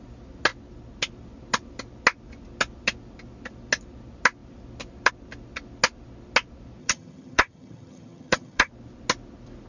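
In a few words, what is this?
clicking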